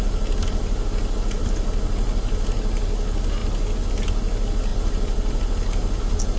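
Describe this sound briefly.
Steady low rumble inside a car cabin, with faint mouth sounds of someone eating a spoonful of ice cream.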